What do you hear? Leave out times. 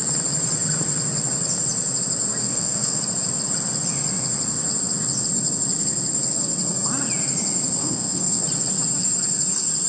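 Steady, high-pitched drone of a chorus of calling insects, with a few faint clicks.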